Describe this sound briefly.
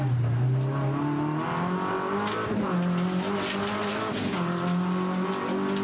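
Rally car's engine heard from inside the cabin under hard driving. The revs climb and fall over and over through gear changes and braking for corners, with frequent clicks and knocks from the car over the road.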